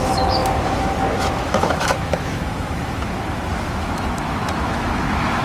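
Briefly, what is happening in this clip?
Outdoor background of a steady low rumble.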